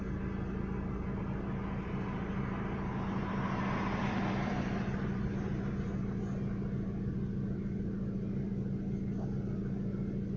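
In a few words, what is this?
car engine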